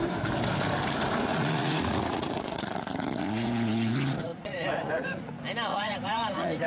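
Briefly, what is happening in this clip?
Rally cars at full throttle on gravel stages, passing one after another: each engine note climbs as a car approaches and drops in pitch as it goes by, with gearshifts in between.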